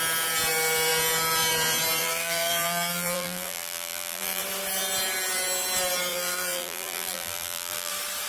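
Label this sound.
angle grinder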